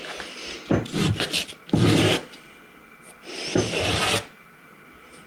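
A small wooden block rubbed by hand against a sheet of sandpaper: four short scraping strokes, two of them starting with a light knock as the block meets the paper, sanding and bevelling its edges.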